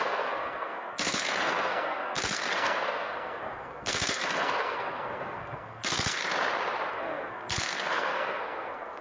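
HK MP5 submachine gun firing on full auto in six short bursts of a few rounds each, one every one to two seconds. Each burst is followed by a long echo that dies away.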